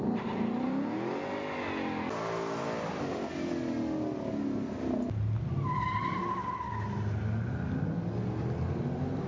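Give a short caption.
Ford Mustang 5.0-litre V8 engines at a drag strip: cars accelerating down the track and passing.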